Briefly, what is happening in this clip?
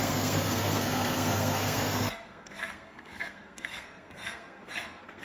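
Power grinding of a leaf-spring steel knife blank, starting on a belt grinder, running steadily through several edited takes.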